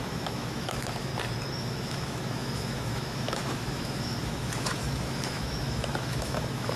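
Crickets chirping in a steady high band over a low hum, with a few sharp clicks scattered through.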